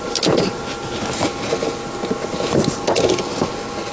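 A few scattered sharp clicks and knocks from a T50 Torx tool working the floor bolts under a Camaro's passenger seat: one about half a second in, then a quick cluster near three seconds.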